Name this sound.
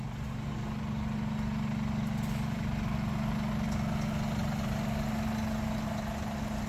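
truck engine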